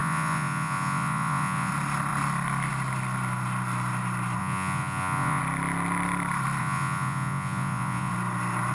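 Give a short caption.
Motorcycle engine running under way on a winding road.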